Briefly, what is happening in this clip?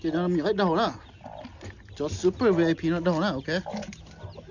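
Hen at a nest box, held by hand, giving three drawn-out calls.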